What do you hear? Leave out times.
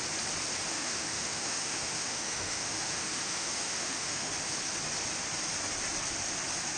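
A waterfall's falling water rushing, a steady, unchanging hiss.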